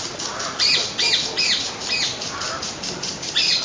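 Marmoset giving short, high-pitched chirping calls: a quick run of them about a second in and a couple more near the end.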